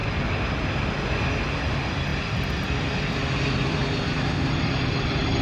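Boeing 747-400 airliner's four jet engines running on the runway, a loud, steady and even rush of engine noise.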